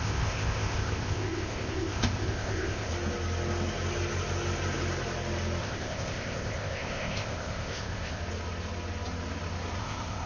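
Vehicle engine idling with a steady low hum, with a sharp click about two seconds in and a couple more near the end.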